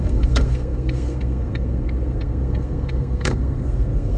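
Steady low rumble of a car on the move, with a run of short, evenly spaced ticks, about three a second, for a couple of seconds in the middle, and two sharper clicks.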